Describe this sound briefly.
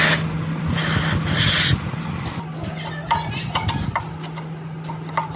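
Scattered metal clanks, knocks and scrapes from hand work on a rusty walking tractor's frame, tines and gearbox.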